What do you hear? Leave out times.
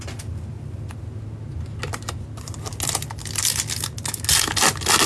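Foil wrappers of Topps baseball card packs being torn open and crinkled by hand.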